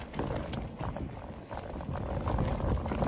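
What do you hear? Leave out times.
Mountain bike riding down a dry dirt singletrack: tyres rolling and crunching over dirt and stones, with the bike rattling and knocking over bumps and wind rushing over the microphone. The noise surges and eases with the terrain.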